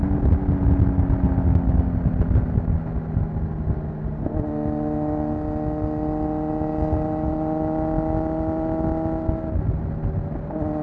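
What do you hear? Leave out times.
Kawasaki Ninja 1000SX inline-four engine and exhaust pulling at highway speed. The pitch steps up and down several times as gears change.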